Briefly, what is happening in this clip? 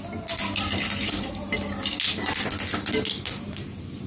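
Whole cumin seeds frying in hot mustard oil: a steady sizzle with sharp, irregular pops and crackles as the seeds spit. This is the tempering stage, the seeds crackling in oil that is hot enough.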